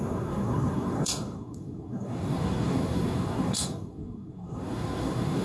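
A disposable lighter struck twice, two sharp clicks about two and a half seconds apart, while the tier lights it to melt monofilament on a bead.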